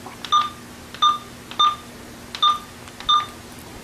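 Uniden SDS100 scanner's keypad beeping five times, one short beep per key press, as a five-digit zip code is keyed in.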